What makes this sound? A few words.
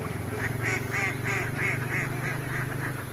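animal call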